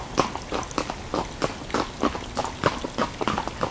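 A dog panting with its mouth open: quick, short breaths, about three or four a second.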